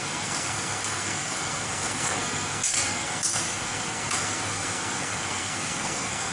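Long metal spatula stirring mustard greens and pork in a kadai, with a few sharp clinks of metal on the pan between about two and a half and four seconds in, over a steady hiss.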